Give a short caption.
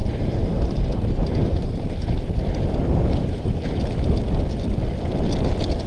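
Mountain bike riding down a rocky dirt trail, heard through a head-mounted camera: steady wind rumble on the microphone, with scattered clicks and clatters from the tyres on loose stones and the bike over the bumps.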